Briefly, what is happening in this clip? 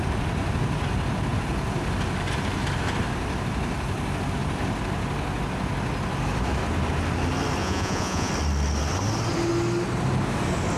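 Heavy diesel engines of a concrete mixer truck and a concrete pump truck running at a concrete pour.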